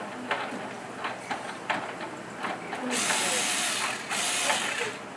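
A child's toy power tool clicking and ratcheting against the plastic housing of a baby swing, with two loud bursts of hissing noise about two and a half and four seconds in.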